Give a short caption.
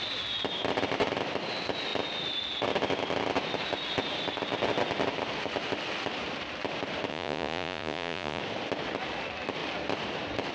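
Aerial fireworks going off continuously: dense crackling and popping with sharp bangs.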